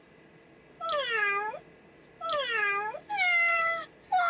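Recorded cat meows from the Neko98 desktop-pet program, played through the laptop's speakers: four meows, the first starting about a second in, the last two close together and the last running on past the end.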